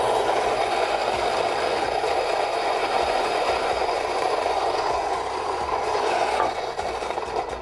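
Fellow Ode electric flat-burr coffee grinder grinding whole coffee beans at a medium-coarse setting, a steady scraping, rasping whir. It stops a little over a second before the end.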